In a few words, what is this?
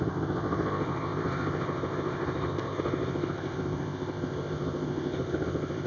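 motorcycle engine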